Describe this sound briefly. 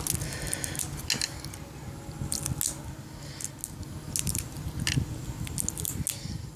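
Close-up eating sounds: chewing with mouth noises, broken by sharp, irregular crackles and clicks of prawn shell being peeled and cracked by hand.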